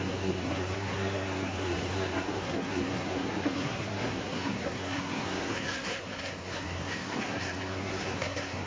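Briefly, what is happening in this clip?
Muddy floodwater rushing over rocks in a washed-out river crossing, a steady loud rushing noise, with a low, constant engine drone from vehicles and a backhoe underneath it.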